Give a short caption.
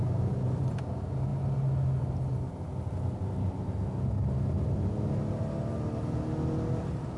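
2021 Acura TLX A-Spec's 2.0-litre turbocharged four-cylinder engine pulling on the road over tyre and road noise.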